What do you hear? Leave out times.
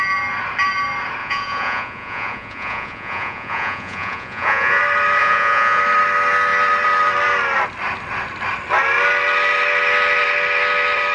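Model train sound.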